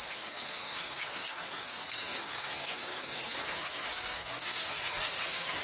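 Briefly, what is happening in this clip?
Hundreds of wind chimes tinkling with many light, scattered strikes over a steady high-pitched hiss.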